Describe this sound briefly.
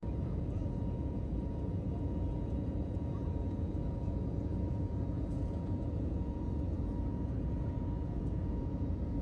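Airbus A320 jet engines at climb power heard from inside the cabin just after takeoff.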